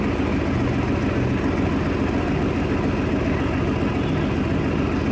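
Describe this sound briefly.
Supercar engine idling loud and steady, its exhaust note holding one even pitch.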